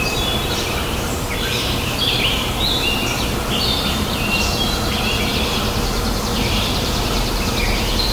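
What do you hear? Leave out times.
Chicken shorba bubbling at a boil in a wok: a dense run of small irregular pops and blips, over a faint steady hum.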